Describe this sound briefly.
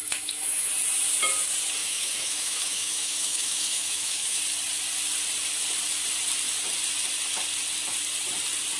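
Marinated chicken pieces coated in green hariyali paste sizzling in hot olive oil in a nonstick frying pan.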